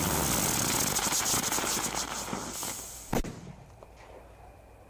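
A 'rose' (роза) firework hissing and crackling as it throws out sparks for about three seconds, then going off with one loud bang, followed by a fading tail and a smaller pop. The bang is powerful.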